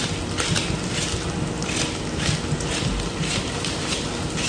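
Kitchen knife slicing through a leek on a cutting board, crisp cuts at about two to three a second.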